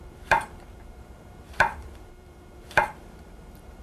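A large kitchen knife slicing white mushrooms on a wooden cutting board: three separate cuts a little over a second apart, each ending in a sharp tap of the blade on the board.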